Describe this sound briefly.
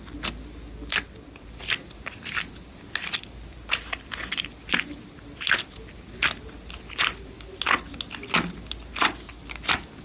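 Glossy slime popping and clicking as fingers press into it and pull it out of a plastic compartment tray.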